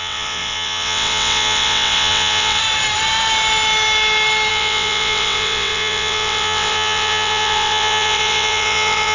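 Makita 18V brushless cordless compact router running steadily at high speed, a loud even whine that settles slightly in pitch about two and a half seconds in.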